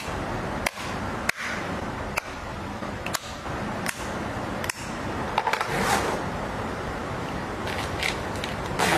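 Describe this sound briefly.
Plastic cosmetic compacts and cases handled close up: a dozen or so sharp, irregular clicks and taps as lids snap open and shut, with a few short rustling scrapes, over a steady hiss.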